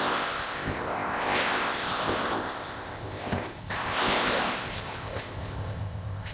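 Rushing noise of wind and lapping water, swelling and easing every second or two, with brief sudden drops near the start and about three and a half seconds in.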